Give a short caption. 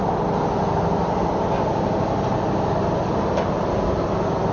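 Wooden mallet striking thin sheet steel laid over a steel beam, folding the edge of a sheet-metal tray.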